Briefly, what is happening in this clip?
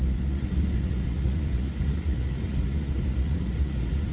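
Airbus A320-200 cabin noise on approach: a steady low rumble of engines and airflow through the fuselage, with a few faint steady tones above it.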